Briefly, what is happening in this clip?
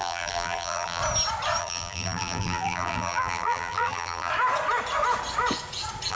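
Pack of boar-hunting dogs barking and yelping in rapid, overlapping volleys that run on without a break.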